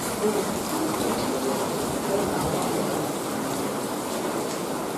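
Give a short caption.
Steady rush of water running over the wet stone floor and rocks of a cave, with faint voices of people talking.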